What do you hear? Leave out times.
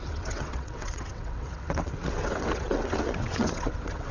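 Stripped car wiring loom being handled and packed into a cardboard box: irregular rustling and clicking of wires and plastic plug ends against cardboard, over a steady low hum.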